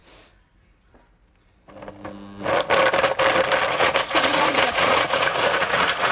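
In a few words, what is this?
blender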